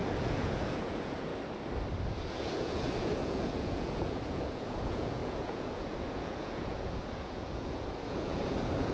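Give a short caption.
Ocean surf breaking over shoreline rocks and washing back in foam, in swells that rise and fall.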